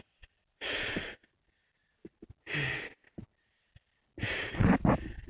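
A person breathing heavily into the microphone, three loud breaths a second or two apart, the last one longer and louder.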